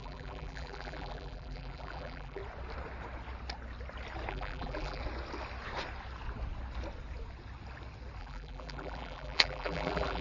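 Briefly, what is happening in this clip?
Small sea waves washing and lapping against the rocks of a breakwater, a steady low wash.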